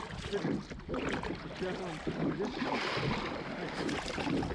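Kayak paddle strokes and water splashing and gurgling against a plastic sit-on-top kayak's hull. There is a louder splash about three seconds in, and some wind rumble on the microphone.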